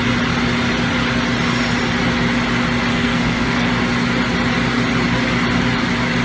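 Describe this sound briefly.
Steady room background hum with a faint higher whine, even throughout, such as a fan, air conditioner or electrical hum gives; the nail-polish brush strokes themselves are not heard.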